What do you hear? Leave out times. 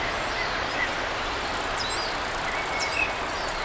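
Outdoor nature ambience: many small birds chirping and calling in short, scattered notes over a steady rushing noise.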